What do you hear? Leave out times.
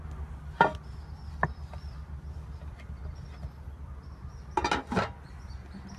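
A few sharp clinks and knocks of crockery and an aluminium pot and lid being handled, over a steady low hum.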